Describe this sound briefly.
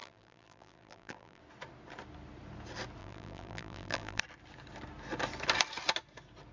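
Cardboard box and clear plastic tray being handled and opened by hand.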